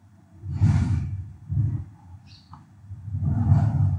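A person breathing out onto a close microphone, three times: about a second in, just before two seconds, and a longer breath near the end.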